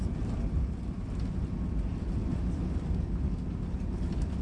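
Airbus A320 rolling fast down the runway just after touchdown, heard inside the cabin: a loud, steady, deep rumble of the engines and the landing gear on the runway.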